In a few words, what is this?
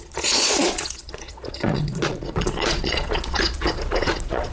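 eating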